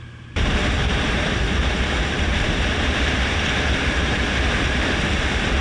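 Loud steady wind rush on a helmet-mounted camera, with the 2014 Honda CBR650F's inline-four engine rumbling underneath at highway speed. It starts abruptly about half a second in.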